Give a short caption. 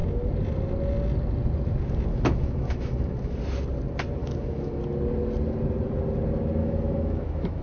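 Car driving in town traffic, heard from inside the car: a steady low rumble of engine and road noise, with an engine hum that drifts up and down in pitch as the car speeds up and slows.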